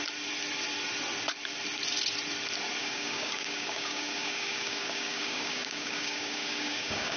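Light clicks and taps of small plastic pigment bottles and a silicone mould being handled on a work table, the sharpest click a little under one and a half seconds in, over a steady background hiss and faint low hum.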